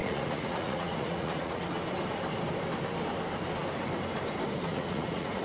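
Steady, loud running noise on the footplate of steam locomotive 78022, a BR Standard Class 2 2-6-0, while the train is under way.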